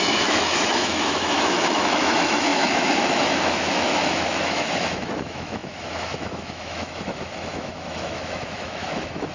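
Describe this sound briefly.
Amtrak passenger train passing at speed, its wheels clattering over the rails. The noise builds as the coaches go by.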